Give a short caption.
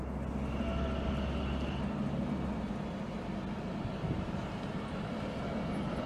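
Translohr rubber-tyred trams rolling past with a steady electric hum, over city traffic noise.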